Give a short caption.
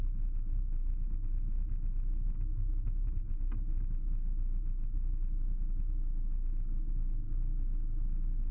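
Kawasaki ZX-10R sportbike's inline-four engine running steadily at low speed, a continuous low rumble.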